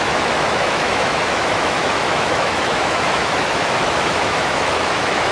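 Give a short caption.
Shallow rocky stream rushing over a small cascade of rapids: a steady, unbroken rush of water.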